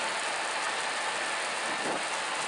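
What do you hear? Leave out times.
Steady rushing hiss of an Airbus A320 cockpit on the ground, from the air-conditioning airflow and rain on the airframe.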